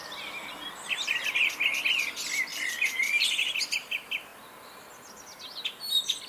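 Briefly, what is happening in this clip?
Small songbirds singing and chirping: bursts of rapid repeated notes and trills, one phrase after another with short gaps between.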